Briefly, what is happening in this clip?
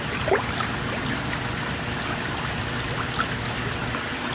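Water trickling and gurgling in a plastic tub, with a faint steady low hum and occasional small sharp splashes.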